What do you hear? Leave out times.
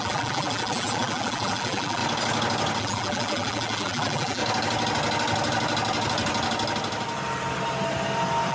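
Factory machinery running.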